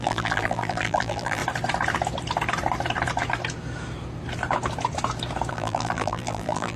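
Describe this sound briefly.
Bubbling of air blown through a plastic drinking straw into a cup of water, a rapid crackle of bubbles in three long bouts with brief pauses for breath. The exhaled carbon dioxide is a test of whether the water's pH indicator colour holds or changes.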